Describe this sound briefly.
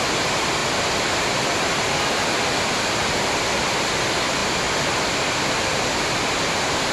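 Steady, even rushing noise spread across low and high pitches, with no shuttle hits, shoe squeaks or voices standing out above it.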